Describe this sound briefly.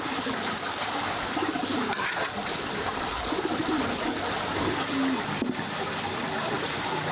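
Steady rush of water, even and unbroken, with faint short warbling tones over it.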